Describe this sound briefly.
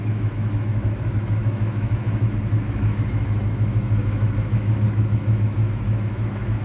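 1975 Chevrolet Caprice's V8 engine idling steadily, a low, even hum with a light, regular pulse.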